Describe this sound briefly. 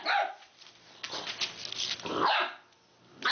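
A two-month-old Dogue de Bordeaux (French mastiff) puppy barking at a toy.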